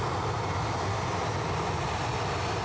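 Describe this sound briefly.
Jet engines of a Boeing 767 freighter spooling up for takeoff.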